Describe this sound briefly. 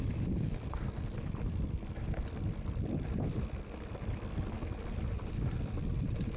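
Mountain bike riding fast down a rough dirt trail.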